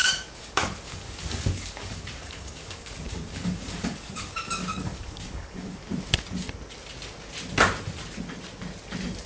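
Pembroke Welsh corgi puppies at play on a hardwood floor. A burst of rapid high-pitched squeaks comes right at the start and a shorter one about four seconds in, with a few sharp knocks in between.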